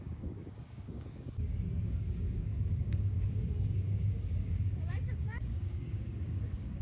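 A soccer ball kicked once with a sharp knock right at the start, then a loud, steady low rumble from about one and a half seconds in, with a few short high chirps about halfway through.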